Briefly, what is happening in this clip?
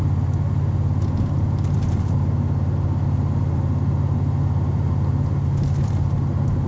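Holden Commodore SS V8 heard from inside the cabin, running steadily at low revs.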